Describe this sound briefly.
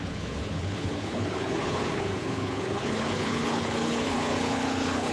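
347 cubic-inch small block Ford V8 stroker, with hydraulic roller cam and four-barrel carburettor, running under load on an engine dyno in a full-throttle pull.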